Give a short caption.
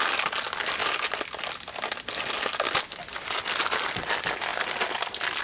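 Thin plastic packaging crinkling and rustling as a foam polishing pad is unwrapped by hand.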